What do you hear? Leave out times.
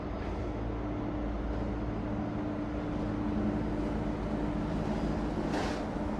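Jet engines of a British Airways Boeing 747-400, Rolls-Royce RB211s, running at low taxi power as the airliner taxis, a steady jet noise.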